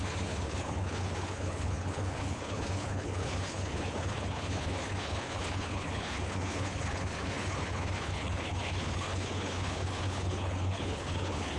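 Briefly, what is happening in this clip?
A small boat's engine running steadily under way, a low drone under the rush of water along the hull and wind on the microphone.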